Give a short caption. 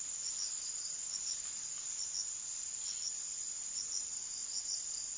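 Tropical forest insects: a continuous high-pitched drone.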